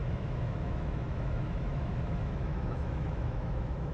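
Steady rush of air noise in a glider's cockpit in flight, with a strong, uneven low rumble underneath.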